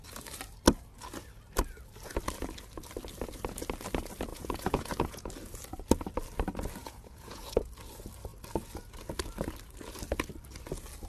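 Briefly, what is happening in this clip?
A bare hand squishing and folding thick ground urad dal batter for medu vada in an aluminium bowl: soft wet squelching broken by irregular sharp clicks and taps, a few of them much louder than the rest.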